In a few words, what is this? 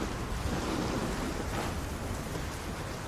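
wind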